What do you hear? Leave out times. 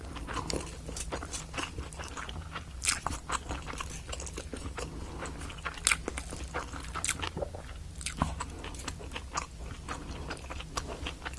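Close-miked chewing of crisp napa cabbage kimchi.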